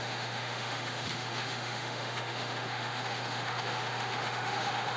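OO gauge model trains running on the layout: a steady rolling sound of small wheels on the track, with a couple of light clicks.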